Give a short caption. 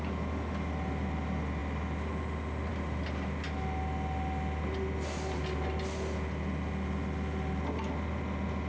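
Daewoo S55V mini excavator's diesel engine running steadily as the boom and bucket are worked, with a hydraulic whine that comes and goes as the controls are moved. A few sharp clanks from the bucket and linkage and a brief hiss are heard along the way.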